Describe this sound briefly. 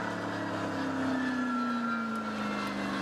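Bentley Continental GT3 race car's twin-turbo V8 running under steady load through a corner.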